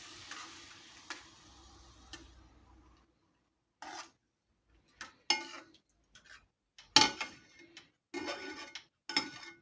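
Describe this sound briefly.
Hot water sizzling in a karahi of frying rice and vegetables.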